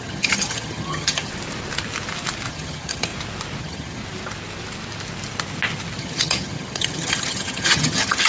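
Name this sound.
beads pouring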